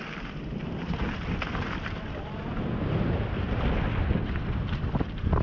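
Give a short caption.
Mountain bike ridden fast down a dirt and gravel trail: wind rumbling on the action camera's microphone, with the tyres crunching over loose gravel and the bike rattling over bumps. It grows a little louder as the speed builds.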